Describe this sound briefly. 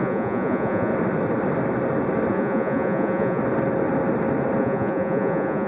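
Airbus A320 cabin noise in the climb after takeoff: the jet engines at climb power and rushing airflow, an even, unbroken roar with a steady droning tone over it.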